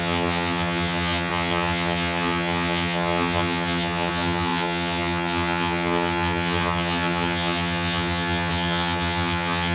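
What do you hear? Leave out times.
Steady industrial hum of factory machinery and ventilation, with a constant whine above it.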